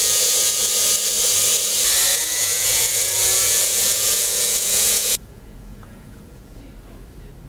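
Small pen-style rotary tool spinning a grey abrasive polishing wheel at high speed against a rusty knurled steel thumb screw, grinding the rust off; a steady high whine that wavers a little in pitch midway as the wheel bears on the metal, then stops abruptly about five seconds in.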